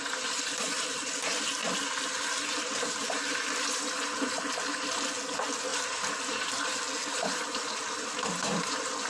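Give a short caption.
Chicken pieces sizzling in a nonstick frying pan as they are sautéed and stirred with a spatula, the spatula scraping and clicking against the pan.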